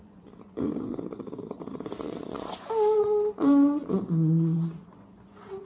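A woman's voice: a long, rough, rattling exhale, then humming a few notes that step downward and end low.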